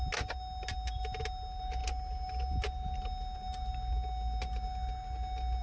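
Clicks and taps of a screwdriver turning a Phillips screw out of a plastic USB/AUX port housing, with a sharp click about half a second in and another near three seconds. A steady low hum and a thin steady whine run underneath.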